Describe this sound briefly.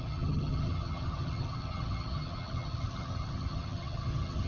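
Low, steady rumble of an approaching Union Pacific freight train's diesel locomotives, with a faint steady whine above it.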